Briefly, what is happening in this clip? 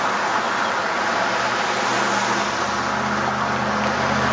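Steady city street traffic noise.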